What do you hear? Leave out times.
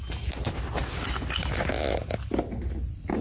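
Short clicks and knocks of plastic quick-connect nozzle tips being handled at an electric pressure washer's onboard nozzle holder, while the 0-degree tip is swapped for the 15-degree one.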